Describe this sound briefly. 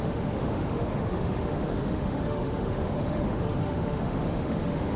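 Diesel engines in a U-boat engine room running steadily: a loud, even, unchanging drone, heaviest in the low end.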